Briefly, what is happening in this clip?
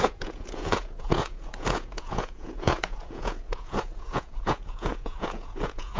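Biting and chewing a frozen pink ice cake, with crunching and crackling throughout.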